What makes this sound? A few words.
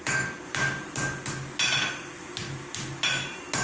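hammer on anvil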